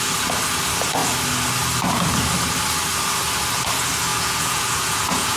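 Steady hiss of a lit gas burner under a steaming pot of water, with five short sharp clinks and knocks, the loudest about two seconds in, as pieces of boiled corn on the cob are lifted from the pot and set into a plastic tub.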